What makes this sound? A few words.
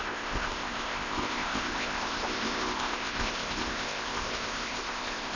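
creek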